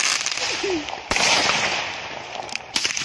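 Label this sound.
Roman candle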